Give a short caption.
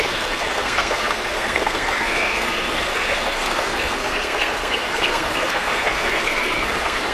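Steady rushing of a flowing stream.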